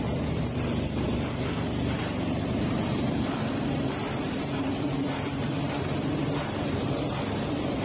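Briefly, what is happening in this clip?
Oil palm frond chopper running at speed while fresh, wet palm fronds are fed in and shredded into fine fodder: a loud, steady whirring and grinding with a faint hum underneath.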